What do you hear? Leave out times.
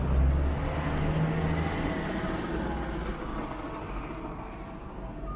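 A bus passing close by on a city street.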